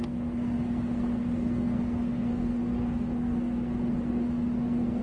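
Steady machine hum: one constant low tone over a rumble that does not change.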